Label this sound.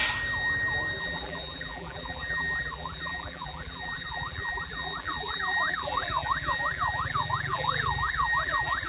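siren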